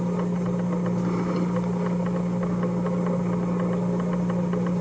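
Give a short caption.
A car's engine idling, a steady low hum heard inside the cabin.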